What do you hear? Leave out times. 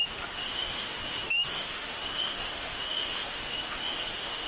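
Shallow creek running over stones, with a continuous high-pitched chirping chorus and a few louder chirps over it.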